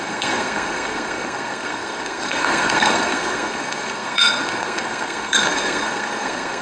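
Metal spoon clinking against a glass bowl while scraping it out: one sharp ringing clink about four seconds in and a softer one about a second later, after some quieter scraping.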